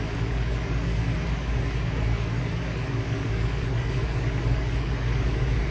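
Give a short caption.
Steady low mechanical hum of a running motor, unchanging throughout, with an even background hiss.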